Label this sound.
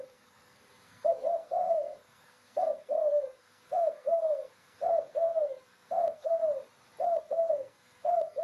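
dove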